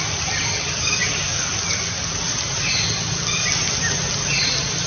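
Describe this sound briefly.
Outdoor ambience of birds chirping over a steady high insect drone.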